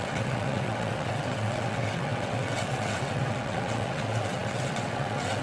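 A steady, even machine hum with a rush of noise over it, unchanging in level, with a few faint light clicks on top.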